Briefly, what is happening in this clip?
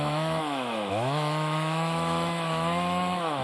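Two-stroke petrol chainsaw cutting through tree trunks at full throttle, its engine pitch dipping again and again as the chain bogs down under load in the wood.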